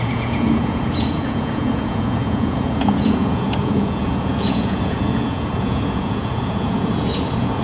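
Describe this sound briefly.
Wild birds chirping, short high calls scattered here and there, over a steady low rumble of outdoor background noise.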